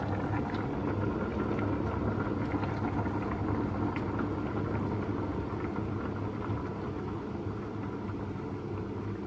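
Saucepan of green beans at a rolling boil on an electric hob, a steady bubbling hiss with a low hum under it. The boil eases a little toward the end as the heat is turned down.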